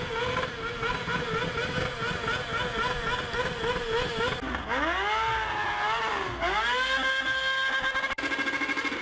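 Motorcycle engine revved hard and held at high revs with a fast, even warble. About halfway through the revs drop sharply, then climb back up and hold high again before falling away near the end.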